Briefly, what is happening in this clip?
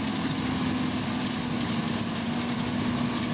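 Massey Ferguson 8740S tractor, a six-cylinder diesel, running steadily under load while pulling a Massey Ferguson 2270XD large square baler that is baling straw.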